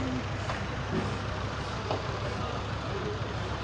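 A steady low engine rumble under busy yard noise. A held voice call ends just after the start, and two light knocks come about a second apart.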